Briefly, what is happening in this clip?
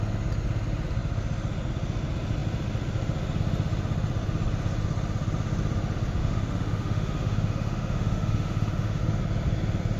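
John Deere 5310 tractor's three-cylinder diesel engine running steadily as it pulls a loaded trolley.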